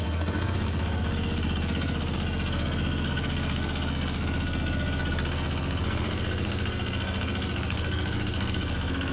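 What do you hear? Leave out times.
Small tractor's engine running hard under load as the tractor labours through deep sand.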